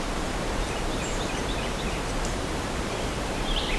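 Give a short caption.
Forest ambience.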